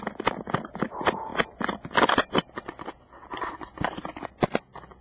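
Handling noise on the camera's microphone: a dense run of irregular sharp knocks, scrapes and rustles as the camera is rubbed and jostled against fabric and other surfaces.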